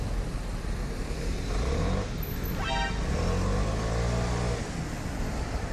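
Vespa Primavera 150 scooter's single-cylinder four-stroke engine running under throttle, rising in pitch as it accelerates from about one and a half seconds in, amid city traffic. A short horn beep about two and a half seconds in.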